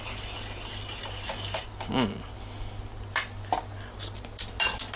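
A metal spoon lightly clicks against a ceramic bowl of mango dressing as a spoonful is tasted, with a few light clicks near the end. A short low hum from the taster comes about two seconds in, all over a steady low background hum.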